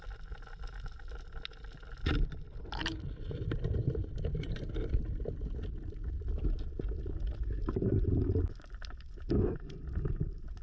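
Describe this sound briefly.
Underwater ambience: a steady low rush of water with a faint steady whine.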